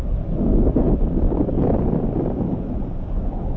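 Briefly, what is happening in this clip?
Wind buffeting an outdoor live camera's microphone, a rumbling low rush that swells and eases in gusts. A few faint, short high chirps come through now and then.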